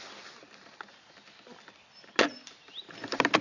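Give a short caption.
Airsoft gunfire.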